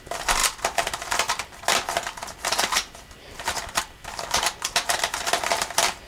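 Plastic clicking and clacking of a YuXin Lamp transparent 3x3 puzzle cube being turned fast by hand, its layers snapping round in quick, irregular runs of turns with short pauses between.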